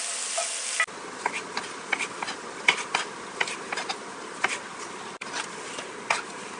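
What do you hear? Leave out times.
Cooking sounds in a few cut-together shots. First a run of sharp taps and stirring, like a utensil against a pan.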